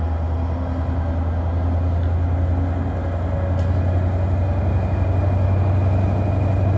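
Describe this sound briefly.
Railway train drawing near.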